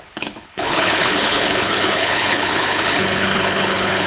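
A few plastic clicks as the lid is pressed into place. About a second in, a small push-top electric food chopper's motor starts and runs steadily, its blade chopping bananas into a paste.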